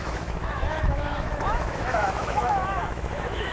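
Wind buffeting the microphone with a low rumble, while men's voices call out in the distance.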